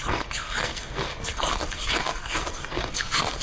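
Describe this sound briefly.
Biting and chewing hard frozen bars from a silicone tray: a dense, continuous run of sharp crackling crunches as the frozen pieces break between the teeth.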